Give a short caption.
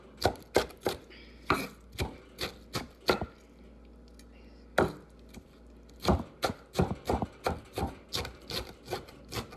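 Kitchen knife chopping vegetables on a wooden cutting board.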